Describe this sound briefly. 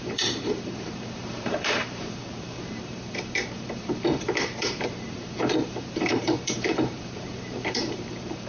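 Irregular small metallic clicks and taps of hand assembly on a 3D printer's aluminium frame, as M4 screws and an Allen key are handled and turned.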